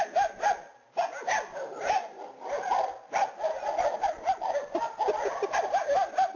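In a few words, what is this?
dog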